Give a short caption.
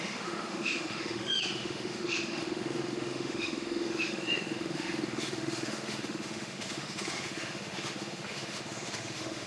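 Short high-pitched chirping squeaks, scattered singly and in small groups.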